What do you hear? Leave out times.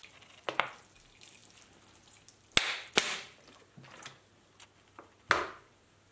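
Water sprinkled by hand onto potting soil in a plant pot: a series of short splashes and patters.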